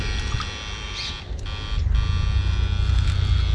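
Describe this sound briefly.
Steady electric buzz of a backpack battery-powered electrofishing unit running while its pole is in the water, a high whine made of many fine tones, over a low rumble.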